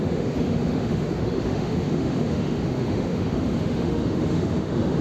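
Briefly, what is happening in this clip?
Steady low rumble of a car ferry underway, its engines humming under the rush of the wake churning along the hull, with wind buffeting the microphone.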